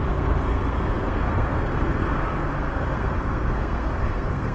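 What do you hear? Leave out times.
Steady city traffic and road noise heard from a vehicle moving along the street, with a heavy low rumble throughout.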